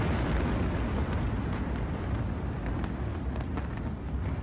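The roar and rumble of a large explosion going on after the blast, easing slowly, with scattered sharp cracks and pops through it.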